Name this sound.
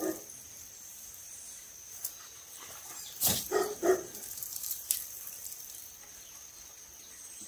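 dog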